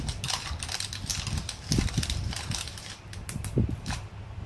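Black pepper being crushed over a bowl of mashed potatoes: a run of irregular dry crackles and crunches, with a few soft knocks.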